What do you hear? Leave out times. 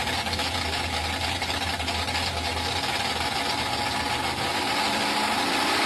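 Drag-race Camaro engines running loud at the strip, holding a steady note for a long stretch and revving up and down.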